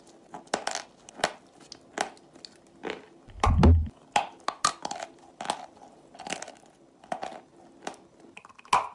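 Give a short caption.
Close-up crunching and chewing of paste-coated chalk.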